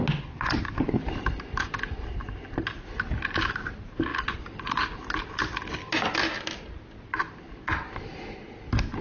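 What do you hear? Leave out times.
Small precision screwdriver working screws out of a Siemens Synchropower vacuum cleaner motor's metal housing: irregular clicks, ticks and scrapes of the metal tool on screws and casing.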